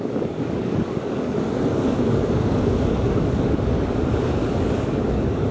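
Big ocean surf breaking and washing in a steady, continuous rush, with some wind on the microphone.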